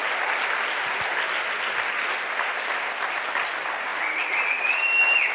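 Audience applauding steadily, thinning out near the end, with a high whistle held for about a second from just under four and a half seconds in.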